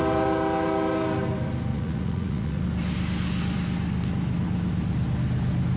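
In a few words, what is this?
train horn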